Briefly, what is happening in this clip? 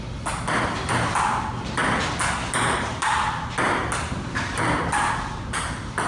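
Table tennis rally.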